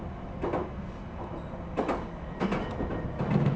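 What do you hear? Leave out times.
Running noise heard inside a JR East E721 series electric train car: a steady low rumble of the wheels and running gear.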